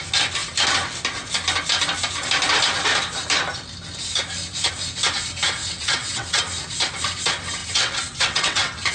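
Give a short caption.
Chipping hammer striking slag off a fresh 6013 stick-weld bead on steel plate, in irregular sharp metal-on-metal strikes.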